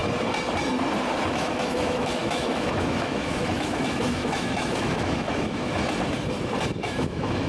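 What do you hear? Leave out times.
An electric InterCity 225 passenger train, Mark 4 coaches pushed by a Class 91 locomotive, rolling past while arriving at a platform.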